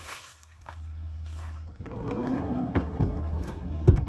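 Footsteps crunching on a gravel path with a few sharper knocks, over a steady low wind rumble on the microphone, getting louder about halfway through.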